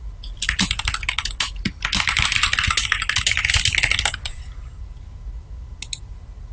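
Typing on a computer keyboard: a quick run of keystrokes for about four seconds, then two short clicks about five and a half seconds in.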